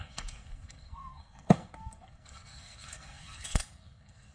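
Bicycle brake cable being pulled out of its housing and handled, a few sharp metallic clicks and light rattles. The loudest click comes about one and a half seconds in, and a short rasping burst just before the end.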